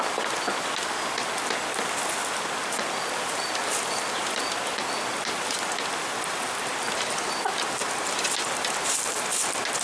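White chickens pecking at vegetables on a wooden feeding board: irregular sharp taps of beaks striking the food and boards, a few of them louder, with a few quiet clucks among them.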